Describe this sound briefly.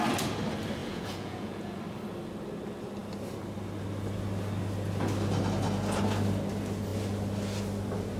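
Traction elevator in use.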